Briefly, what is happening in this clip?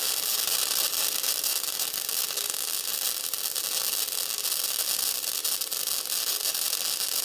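Crackling, hissing arc of a Titanium 125 flux-core wire-feed welder laying a bead.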